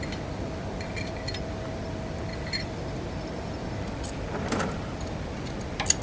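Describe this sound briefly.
Light metallic clinking and rattling of hand tools and pipe fittings being refitted on a screw air compressor's oil separator tank.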